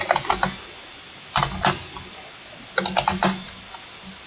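Typing on a computer keyboard in three short bursts of keystrokes, with two louder key clicks about one and a half seconds in.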